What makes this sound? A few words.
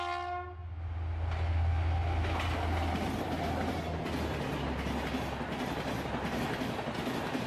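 passenger train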